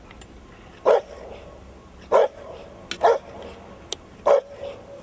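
A large black dog barking four times, about a second apart.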